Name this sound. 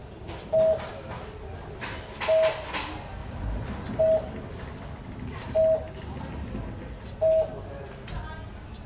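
patient monitor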